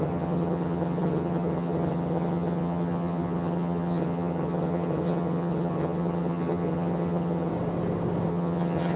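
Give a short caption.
Steady low electrical hum with an even hiss underneath, a few faint soft clicks now and then.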